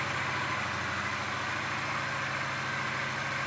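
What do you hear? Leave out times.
Honda Shadow Phantom's 745 cc V-twin engine idling steadily, freshly started.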